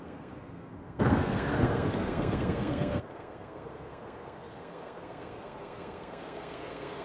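Wind rushing over the camera microphone for about two seconds, starting and stopping abruptly, between stretches of soft, steady outdoor background noise.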